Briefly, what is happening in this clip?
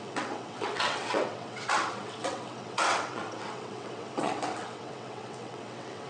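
Baby drumming with a plastic toy shovel on a plastic sand bucket and the bathtub: irregular sharp knocks, about a dozen.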